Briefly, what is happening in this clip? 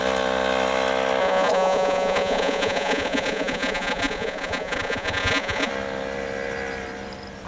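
A veteran lightweight motorcycle's small engine running steadily as it climbs past.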